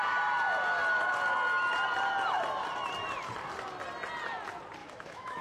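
Celebrating players and crowd cheering, with high-pitched held 'woo' shouts that slide down in pitch and trail off, over clapping. The cheering fades in the second half.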